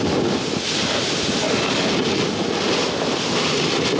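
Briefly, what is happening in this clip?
Snowboard sliding and scraping over snow, heard close up from a camera mounted on the board's nose, mixed with wind on the microphone.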